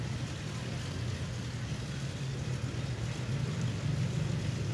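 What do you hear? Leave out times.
A motor running steadily: a low, even engine drone.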